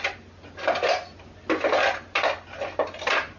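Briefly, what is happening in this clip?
Small hard objects and tools clattering and clinking in repeated bursts as someone rummages through an assorted collection to find an awl.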